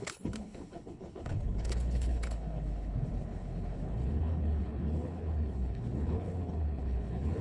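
Car keys jangle in the ignition, the starter turns, and the car's engine starts about a second in, then runs at a steady idle.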